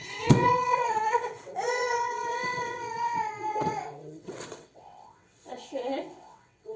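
A toddler crying in two long, high wails of about two seconds each, then quieter broken sounds.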